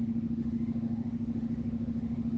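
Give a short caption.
A vehicle engine running at a steady speed, with a constant hum that does not change in pitch.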